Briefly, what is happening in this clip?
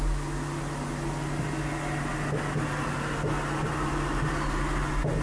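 Marker writing and tapping on a whiteboard.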